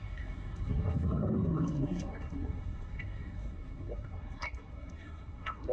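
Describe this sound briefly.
Dripping and bubbling water sounds: short, scattered rising plinks.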